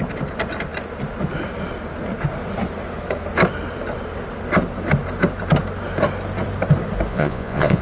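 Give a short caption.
Honey bee swarm buzzing as it is brushed off its comb onto a sheet, with scattered sharp knocks and scrapes from the work inside the wooden barrel.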